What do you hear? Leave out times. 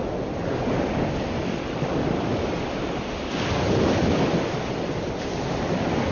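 Strong wind buffeting the microphone in uneven gusts, over the rushing noise of a choppy, whitecapped sea.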